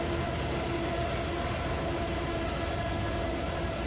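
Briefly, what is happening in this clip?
Amtrak passenger train's Amfleet cars rolling past.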